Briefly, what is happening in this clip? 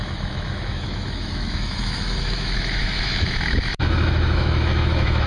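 Helicopter engine and rotor running steadily, heard from inside the doors-off cabin.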